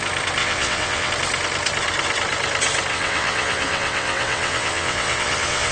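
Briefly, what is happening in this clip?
Tractor engine running steadily at idle with a knocking beat, its pitch slowly wavering up and down. A few faint clicks sound over it.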